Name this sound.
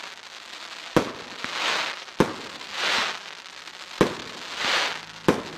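firework cake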